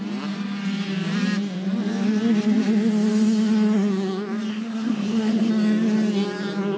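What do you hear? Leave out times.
Two-stroke motocross bikes racing past, their engines revving up and down in repeated surges as the riders work the throttle through the turns and jumps, with more than one bike heard at once.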